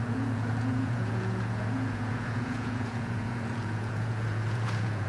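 A steady low hum over a faint even hiss of background noise.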